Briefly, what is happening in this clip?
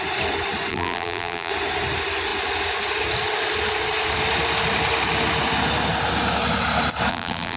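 Sonalika DI-50 RX tractor's diesel engine running steadily and growing louder as the tractor comes close.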